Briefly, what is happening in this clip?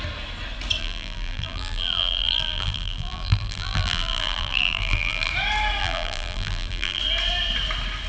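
Volleyball rally on a hardwood gym court: several sharp slaps of the ball being hit.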